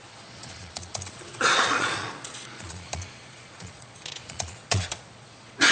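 Laptop keyboard being typed on: scattered key presses in short runs. A brief rush of noise about one and a half seconds in is the loudest moment.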